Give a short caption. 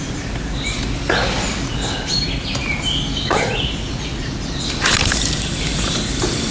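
A feeder rod being cast.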